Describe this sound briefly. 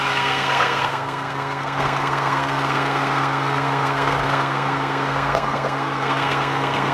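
Frick circular sawmill running, its Detroit Diesel power unit and drive humming steadily.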